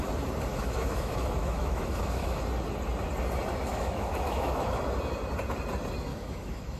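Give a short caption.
Freight train cars (boxcars, a refrigerator car and a tank car) rolling past at speed.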